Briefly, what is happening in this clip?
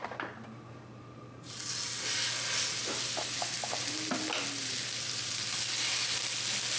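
Ground beef burger patties frying in oil in a cast iron skillet.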